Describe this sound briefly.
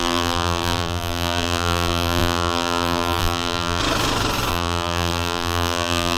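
Dirt bike's engine running steadily, a rapid, even chugging as the bike is ridden slowly over a rutted mud track.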